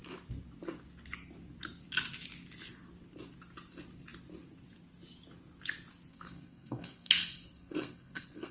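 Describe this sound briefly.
Someone chewing and biting crispy fried chicken close to the microphone: irregular faint crunches and chewing, with the meat being pulled off the bone by hand.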